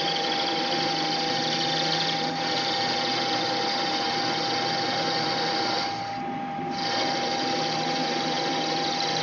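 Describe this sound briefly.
CNC lathe spindle running and the tool turning an aluminium cone, a steady machining noise with a constant whine and a higher whine that slowly rises in pitch.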